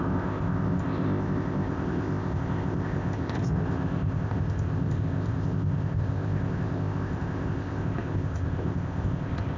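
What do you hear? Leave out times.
Car driving slowly, heard from inside the cabin.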